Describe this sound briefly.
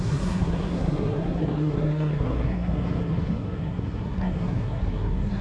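Motorcycle engine running steadily at low revs, heard from on board the bike as it rides through city streets with traffic around it.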